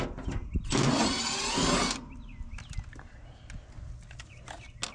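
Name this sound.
impact driver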